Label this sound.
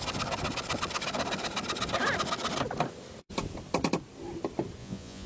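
power tool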